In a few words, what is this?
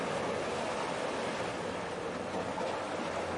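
waves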